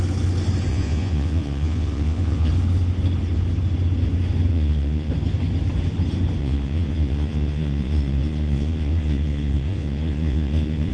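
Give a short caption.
Container freight train's loaded flat wagons rolling past, a steady low rumble of steel wheels on rail.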